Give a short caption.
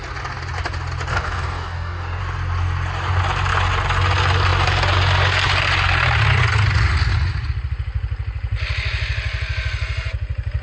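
1997 Polaris Sportsman 500 ATV's single-cylinder engine running as it plows wet, heavy snow.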